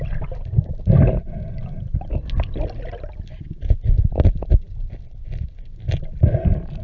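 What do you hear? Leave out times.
Muffled underwater sound picked up by a submerged camera: irregular rushes, bumps and rumbles of moving water and handling.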